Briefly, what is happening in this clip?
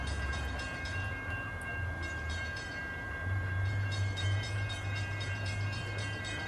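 Railroad grade-crossing warning bell ringing steadily, the signal that a train is approaching the crossing.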